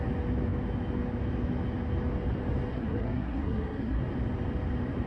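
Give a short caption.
Running noise inside a JR E231-0 series electric train's motor car.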